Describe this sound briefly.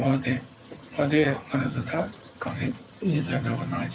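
A man talking in short phrases with pauses, over a cricket's steady, high-pitched pulsing chirp.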